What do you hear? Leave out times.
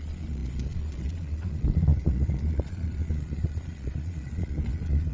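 Rolling rumble of a bicycle ridden along a concrete path.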